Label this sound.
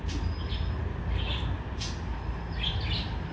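budgerigar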